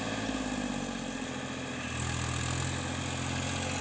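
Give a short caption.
Massey Ferguson 7250 tractor's diesel engine running steadily under load as it drives a rotavator puddling a flooded paddy.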